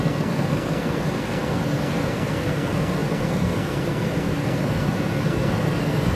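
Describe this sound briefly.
R160 subway car running on the rails, heard from inside the car: a steady rumble of wheels and car body.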